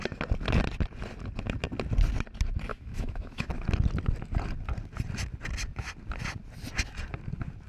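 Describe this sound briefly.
Irregular crunching and scraping of footsteps on a rocky, gravelly trail.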